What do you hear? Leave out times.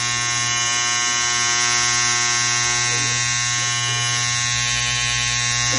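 Electric hair clippers running, a steady, unchanging buzz with a low hum.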